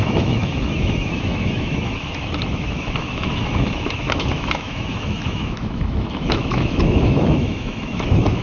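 Mountain bike rolling along a dirt and rock trail: wind rushing over the microphone and steady tyre noise on the ground, with scattered sharp clicks and rattles from the bike going over bumps.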